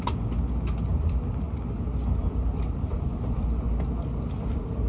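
Shinkansen bullet train running, heard inside the passenger car: a steady low rumble with a few faint clicks.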